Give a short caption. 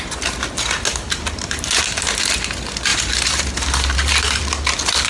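Aluminium foil crinkling and crackling faintly and irregularly as hands squeeze and mould it.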